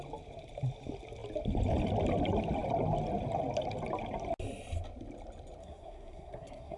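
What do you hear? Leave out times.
A scuba diver breathing through a regulator, heard underwater.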